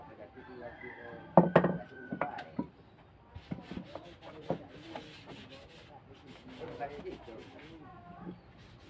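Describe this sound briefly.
Wooden door boards being handled and slid against one another, with scattered knocks.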